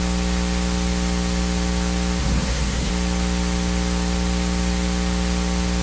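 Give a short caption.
Steady electrical mains hum with an even layer of static hiss, unchanging throughout, with no other sound standing out.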